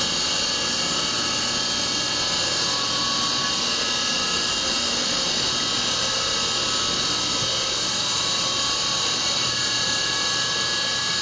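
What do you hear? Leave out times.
CNC mill cutting low-carbon structural steel with a 1/8-inch four-flute TiAlN end mill at 5000 RPM under flood coolant: a steady, high-pitched whine of several tones over a hiss.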